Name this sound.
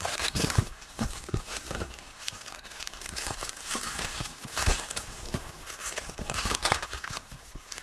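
balloon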